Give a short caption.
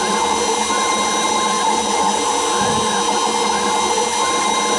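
CNC router spindle running at high speed with a fine tapered carving bit, cutting a relief with a steady, many-toned whine.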